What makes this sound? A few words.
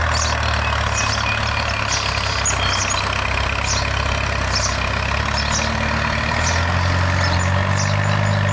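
engine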